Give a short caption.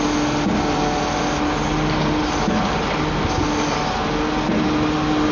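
Engine and hydraulic pump of a pontoon-mounted hydraulic grab excavator running with a steady hum that shifts in pitch a few times as the clamshell grab is worked.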